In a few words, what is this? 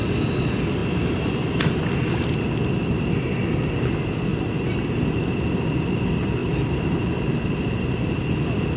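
ambience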